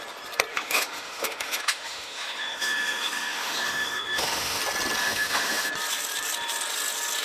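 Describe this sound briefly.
Hand tools scraping and rubbing on a plastic tray and on the stove's steel parts.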